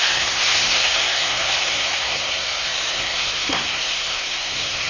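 Large turmeric-and-salt-marinated prawns sizzling in hot mustard oil in a steel kadai as a second prawn goes in. The hiss is loudest at first and eases gradually.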